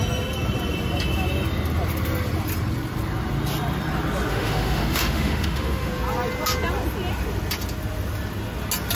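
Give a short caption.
Street noise: a steady low traffic rumble with voices in the background, and a few sharp clinks of metal tongs on a metal pan and plate as fried noodles are served.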